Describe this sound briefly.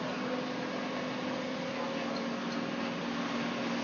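Heavy diesel engine running steadily: an even, constant drone with a steady hum.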